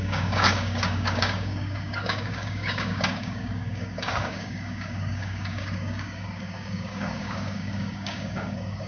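Caterpillar tracked excavator's diesel engine running steadily while it tears apart a wood-frame house, with repeated cracks and crashes of breaking timber and falling debris. The sharpest crack comes under a second in; the cracks come thick in the first few seconds and thin out after.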